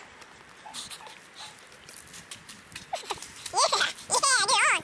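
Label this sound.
dog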